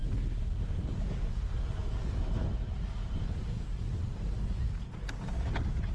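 Wind buffeting the microphone of a handlebar-mounted camera on a cyclo-cross bike being ridden, with a few sharp knocks about five seconds in.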